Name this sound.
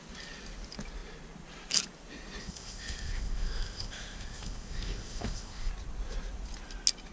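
rock climber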